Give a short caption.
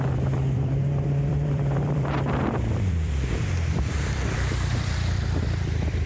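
Mercury jet-drive outboard on a jon boat running at speed, with water and wind rushing past.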